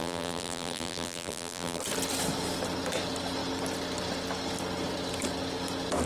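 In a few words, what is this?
pouring water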